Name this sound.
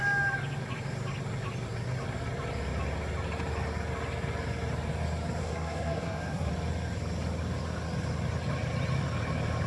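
outboard motor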